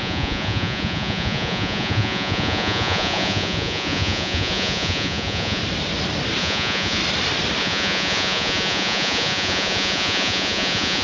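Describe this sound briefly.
Airbus A350's Rolls-Royce Trent XWB engines in reverse thrust during the landing rollout.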